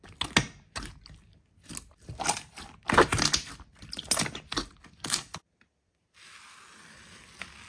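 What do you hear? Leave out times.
Slime being pressed and squeezed by hand, giving irregular crackling and crunching pops.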